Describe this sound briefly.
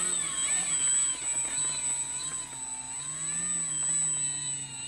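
Brushless electric motor of an XFly Tasman RC plane driving its two-blade propeller while the plane taxis, a whine whose pitch rises and falls as the throttle is worked. A thin, steady, very high tone runs underneath.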